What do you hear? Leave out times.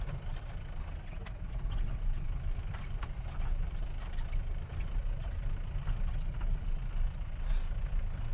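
Steady low engine and road rumble heard from inside the cabin of a vehicle moving slowly over a rough dirt road, with a few small rattles and knocks.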